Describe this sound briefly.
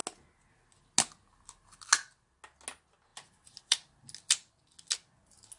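About a dozen irregular sharp clicks and pops, with a brief crackle early on, as a small soft plastic slime tub is squeezed and turned over to let clear slime drop out.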